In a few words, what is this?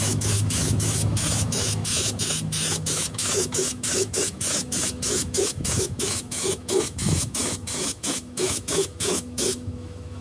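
spray gun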